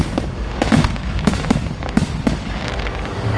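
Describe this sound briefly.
Fireworks finale barrage.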